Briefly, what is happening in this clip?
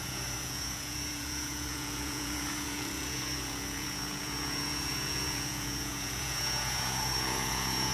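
Electric RC helicopter, a HobbyKing 550 flybar model converted to 600-size main blades and tail boom, running at hover: a steady high motor whine over the rotor noise, swelling and easing slightly.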